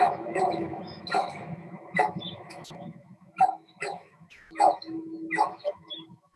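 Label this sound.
dog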